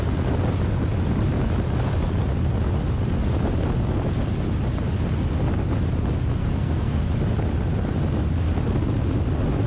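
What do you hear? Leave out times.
Wind rushing over the microphone, mixed with the low drone of a Harley-Davidson XL1200R Sportster's V-twin engine running steadily at road speed.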